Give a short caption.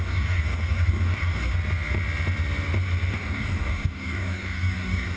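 Racing go-kart engine recorded onboard at full race pace, its pitch rising and falling repeatedly as the revs climb and drop through the laps.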